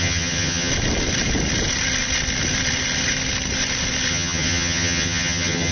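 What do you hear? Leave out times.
Microduct fiber cable blowing machine running: a steady, unbroken machine noise at a constant level.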